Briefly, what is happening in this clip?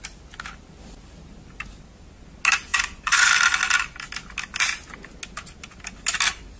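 Small die-cast metal toy cars being handled: scattered clicks and clacks.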